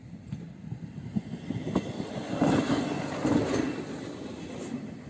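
A ČD class 810 single-car diesel railbus passing over a level crossing. The engine and wheel noise swells to a peak about halfway through, with the wheels clacking over rail joints, then fades as it moves away.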